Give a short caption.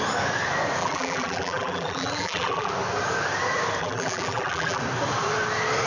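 Several 1:10 electric RC off-road buggies racing at once, their motors whining in overlapping pitches that rise and fall as the cars accelerate and brake. A few sharp knocks.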